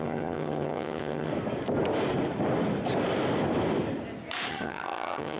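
Thuds from a wrestling ring's canvas under the wrestlers, with one loud slam near the end, over shouting voices in a hall.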